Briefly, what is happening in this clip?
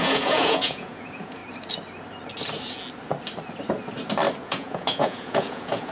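A plastic wheelbarrow tub handled while a zip tie is threaded through a bolt hole: scattered knocks, taps and scrapes on the plastic.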